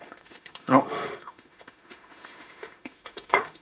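A person chewing a mouthful of crispy oven-baked potato pancake, then a metal fork cutting into another pancake with a sharp clink on the ceramic plate about three and a half seconds in.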